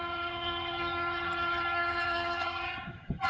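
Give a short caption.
Air horn of an approaching WAP-7 electric locomotive sounding long steady blasts.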